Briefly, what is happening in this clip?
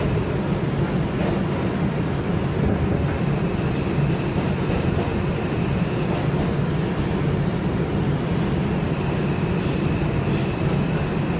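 Inside an R142 subway car running through the tunnel: a steady rumble of steel wheels on rail.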